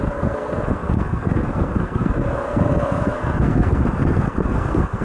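Riding wind buffeting the microphone in uneven gusts, over the running engine of a Honda Africa Twin CRF1000L, a 998 cc parallel-twin, at riding speed.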